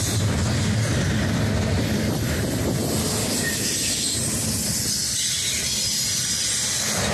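Freight train rolling past close by: a steady, loud rumble of railcars with steel wheels running on the rails.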